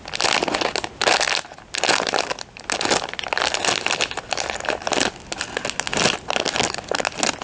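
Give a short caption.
Crinkly plastic M&M's Peanut candy bag being handled and crumpled close to the microphone.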